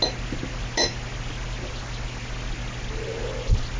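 Two sharp metallic clinks about three-quarters of a second apart, from a small aluminium medwakh smoking pipe being handled and set down, followed by a soft low thump near the end.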